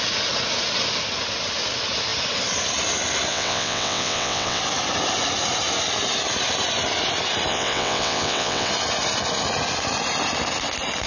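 Ground firework fountain (a 'crackling burst' type) spraying sparks with a steady rushing hiss and dense crackling, slowly getting louder, then stopping abruptly near the end.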